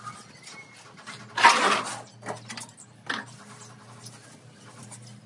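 A bird-seed feeder tray being emptied and cleaned: one short rushing burst about one and a half seconds in, then a couple of light knocks, over a faint steady hum.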